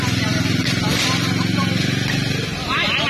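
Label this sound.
ball kick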